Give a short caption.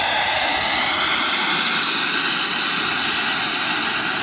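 A radio-controlled model jet's turbine engine runs hard as the jet flies low passes, its roar and whine sweeping up and down in pitch as it moves.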